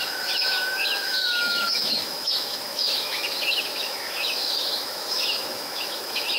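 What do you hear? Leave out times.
Small birds twittering outdoors: a steady stream of short high chirps, with a short whistled call now and then.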